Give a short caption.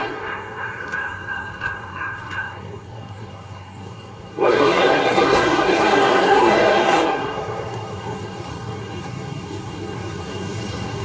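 Kansas City Southern freight locomotive's air horn sounding a run of long blasts with one short one, the long-long-short-long grade-crossing signal of an approaching train.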